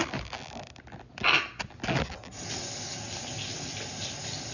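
A bathroom sink tap turned on about halfway through, running with a steady hiss of water. Before it comes a brief, louder burst of noise.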